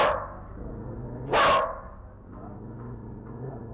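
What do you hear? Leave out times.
A dog barking over and over.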